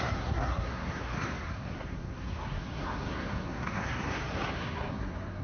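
Small waves washing onto a sandy beach from calm bay water, with wind rumbling on the microphone; the wash swells at the start and again about three and a half to four and a half seconds in. A faint short falling whistle sounds once, about two and a half seconds in.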